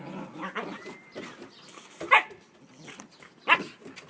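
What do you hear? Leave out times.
Young Siberian huskies play-fighting, one giving three short, sharp barks.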